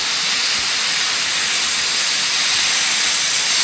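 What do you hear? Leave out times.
Plasma cutter with Wish-brand consumables cutting 14-gauge steel plate.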